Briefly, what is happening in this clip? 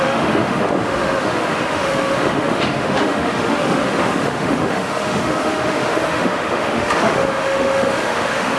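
Long-reach excavator's diesel engine and hydraulics running steadily, with a steady whine over the engine noise.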